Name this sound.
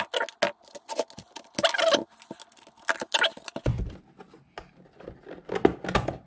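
hand tools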